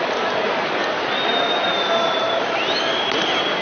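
Ballpark crowd murmur, and about three seconds in a single sharp pop of a 93 mph pitch smacking into the catcher's mitt for strike two.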